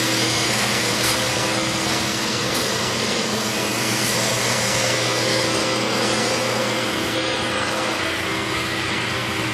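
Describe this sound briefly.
Engine of a tracked heavy-equipment machine running steadily under way, with a steady low hum.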